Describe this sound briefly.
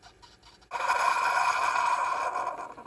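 Single-serve pod coffee maker brewing into a ceramic mug. The machine runs in stages.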